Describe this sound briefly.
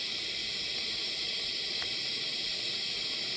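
Electric arc welding on a transformer's laminated steel core: a steady hiss from the arc.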